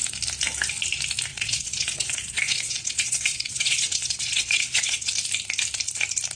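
Panch phoron and bay leaves sizzling in hot mustard oil in a wok, a steady dense crackle of fine pops.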